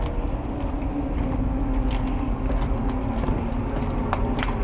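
Passenger ferry under way, heard from the open deck: a steady low rumble with a constant hum from the ship's engines and machinery. A few short faint ticks sound over it.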